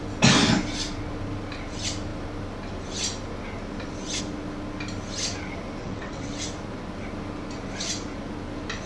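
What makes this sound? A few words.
kitchen knife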